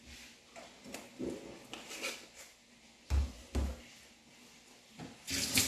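Small kitchen handling knocks with two dull thuds about halfway through, then a kitchen tap starts running near the end as hands are washed under it.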